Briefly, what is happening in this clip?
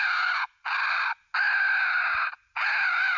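Raccoon brawl call.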